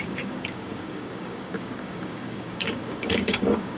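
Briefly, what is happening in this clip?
Handling noise from an UltraFire C8 flashlight being picked up and turned in the hand.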